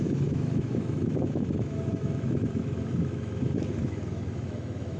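Motorcycle engine running at low speed with wind buffeting the microphone, getting quieter toward the end as the bike eases off.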